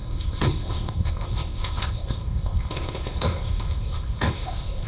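Steady low wash of sea water around the catamaran hull, broken by three sharp clicks: one about half a second in, one at about three and a half seconds, and another a second later.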